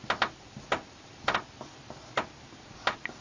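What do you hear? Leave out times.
Marker pen tip tapping and scratching on the drawing surface as lines and zigzags are drawn.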